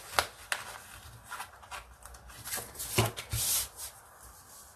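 Hands handling paper, a sticker sheet and planner pages: faint rustling with scattered light clicks and taps as stickers are peeled and pressed on, and a soft swish near the end.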